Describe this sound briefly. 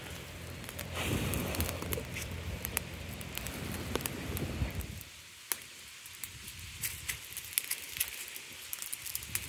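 Footsteps crunching through dry leaf litter and twigs, an irregular run of crackles and snaps.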